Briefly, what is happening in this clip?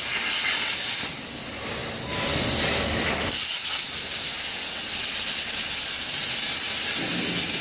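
CNC plasma cutter's torch arc hissing steadily as it cuts steel plate.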